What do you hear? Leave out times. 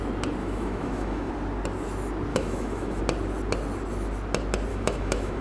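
A stylus writing on an interactive touchscreen whiteboard: the pen tip taps and scratches across the glass, giving sharp clicks at irregular intervals as the letters are formed.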